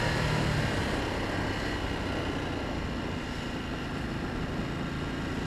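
Ducati Multistrada Pikes Peak's L-twin engine running while riding, heard from a bike-mounted camera with heavy wind rush over the microphone.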